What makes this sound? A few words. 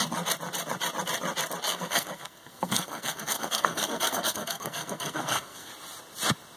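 knife scraping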